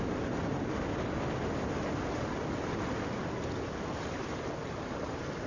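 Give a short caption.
Ocean surf: heavy waves breaking in a continuous rushing wash.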